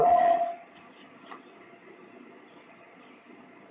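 A phone's notification chime, a steady ringing tone that fades out within the first second. After it, near quiet with a couple of faint ticks.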